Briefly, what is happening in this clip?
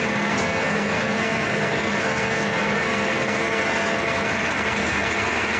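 Flash butt rail welding machine running during a weld's low-voltage stage: a loud, steady machine hum that holds a constant pitch, with faint scattered crackles.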